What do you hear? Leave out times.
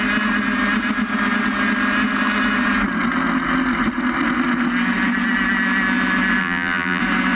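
A small racing vehicle running fast on an asphalt road, heard from on board: a loud, steady running noise with a constant low hum.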